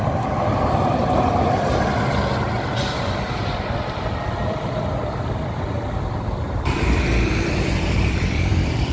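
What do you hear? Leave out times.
Heavy road traffic: diesel tour buses and trucks driving past, engines running over tyre noise.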